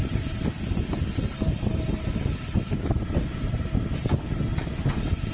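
Automatic paper can tube crimping machine running: a steady low mechanical rumble with scattered clacks, and a burst of compressed-air hiss from its pneumatic cylinders about two and a half seconds in.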